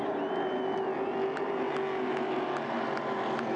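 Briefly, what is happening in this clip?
Racing motorboat engines running at speed, a steady drone that holds one pitch.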